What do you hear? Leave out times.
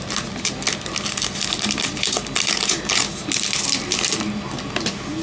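A 2008 Topps Allen & Ginter trading card pack wrapper crinkling and tearing as it is opened by hand.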